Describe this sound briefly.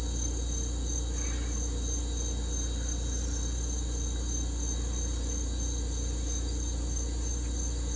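Insects chirping steadily outdoors in a high, evenly pulsing trill, over a steady low hum.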